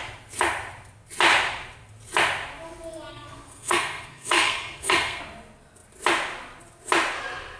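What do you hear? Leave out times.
Kitchen knife slicing bamboo shoots into thin strips on a plastic cutting board.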